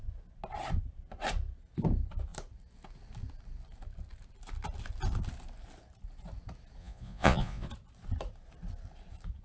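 Gloved hands rubbing, scraping and rustling against a cardboard trading-card box as it is handled and worked open, in irregular scratchy strokes. One sharper scrape stands out about seven and a half seconds in.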